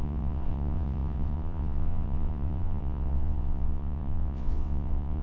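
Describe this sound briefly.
Steady engine and road noise inside the cab of a 2024 Ford Super Duty pickup with the 7.3-litre gas V8, cruising at highway speed.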